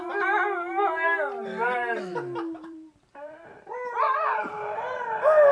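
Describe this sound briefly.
Husky-type dog howling in long drawn-out howls, each starting high and sliding down in pitch, with wavering, yodel-like stretches and short breaks between them.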